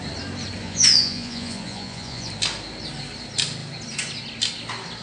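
Hand work with a screwdriver at a metal door frame's lower hinge. About a second in there is one sharp, high squeak that slides down in pitch. It is followed by a series of light metallic clicks and taps, about one every half second.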